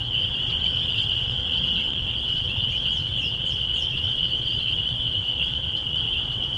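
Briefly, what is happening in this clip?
Dense chorus of spring peepers, countless high peeps merging into one continuous shrill band, over a steady low rumble.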